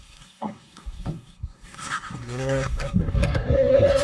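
A man's long excited shout, rising and then held on one note, as a trout takes the fly and bends the rod. Two short knocks come before it in the first couple of seconds.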